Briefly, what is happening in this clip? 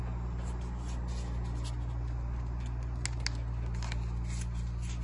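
Fujimo SOHO Deluxe massage chair running its rolling massage with seat vibration: a steady low motor hum.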